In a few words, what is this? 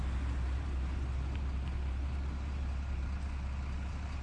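construction machinery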